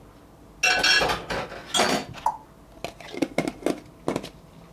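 Cutlery and dishes clattering in a kitchen, likely a used metal spoon being tossed aside: two loud clatters about one and two seconds in, then several light clinks and taps.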